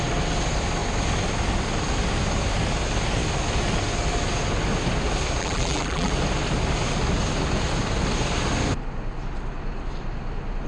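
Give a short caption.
A single-decker bus running in a depot.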